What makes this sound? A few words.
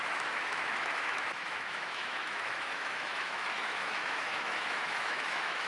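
applause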